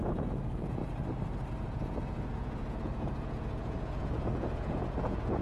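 A 1969 International Loadstar 1600's 460 V8 idling steadily, with a little wind on the microphone.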